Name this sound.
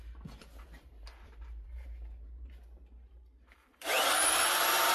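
belt file sander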